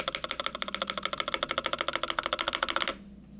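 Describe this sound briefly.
Fast typing on a 60% mechanical keyboard.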